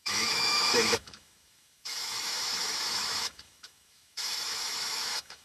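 Pioneer car radio's FM tuner stepping through empty frequencies: three short stretches of static hiss, each about a second long, broken by silent gaps.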